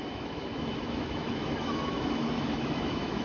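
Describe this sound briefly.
E2-series Shinkansen pulling out of the station.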